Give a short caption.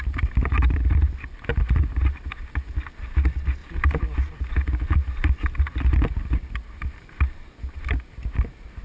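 Mountain bike ridden over a dirt forest singletrack, heard from a helmet camera: a rumble of wind on the microphone with frequent knocks and rattles as the bike goes over bumps.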